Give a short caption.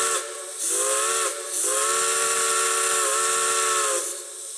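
Chime steam whistle on a steam manifold, blown in about nine blasts, long and short, each sounding a chord of several notes.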